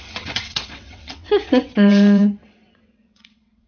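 Paper envelope being opened by hand and a folded sheet pulled out: a run of light paper crinkling and rustling, then a short hummed "mmm" about two seconds in.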